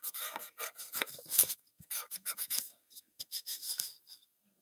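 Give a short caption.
Black felt-tip marker rubbing on paper as it fills in a drawing: rapid back-and-forth strokes in bursts, with short pauses between them.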